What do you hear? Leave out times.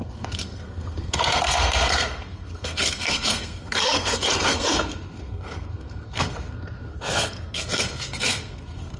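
Farrier's rasp filing a horse's hoof in several bursts of quick scraping strokes, with occasional sharp knocks between the bursts.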